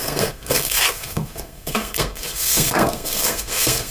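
Knife slitting heavy packing tape on a cardboard box and the cardboard flap being pulled open: a string of irregular scraping, tearing and crinkling strokes, the sharpest about two and three seconds in.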